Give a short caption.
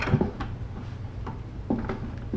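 Irregular hollow knocks and clicks of a plastic 5-gallon bucket being handled, its two hinged halves folded together and closed.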